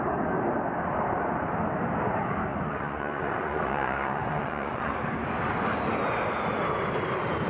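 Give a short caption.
Airbus A330-200 twin turbofan jet on final approach, passing low overhead: a loud, steady jet engine noise with a high whine that falls in pitch as the airliner goes by.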